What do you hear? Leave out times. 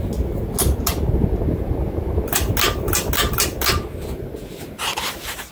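Hampton Bay Cameron II Plus ceiling fan running.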